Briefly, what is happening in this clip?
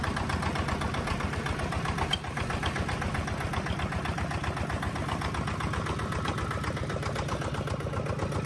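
Kubota RT155 single-cylinder diesel engine of a walking tractor with rotary tiller, running steadily with a fast, even chug.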